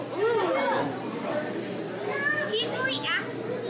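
Children's voices and background chatter, with a few high-pitched children's calls in the second half.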